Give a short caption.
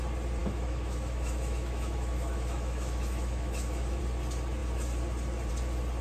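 A steady low hum with a thin whine from a running kitchen appliance, under faint scattered clicks and rustles of fingers spreading brown sugar over cut acorn squash halves on a metal baking tray.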